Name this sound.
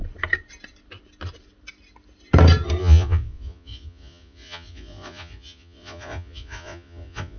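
power drill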